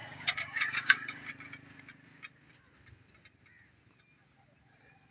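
Crackling, rustling footsteps on dry grass and stubble: a burst of sharp clicks for the first two seconds or so that then thins out. Under them a low motorcycle engine hum fades away.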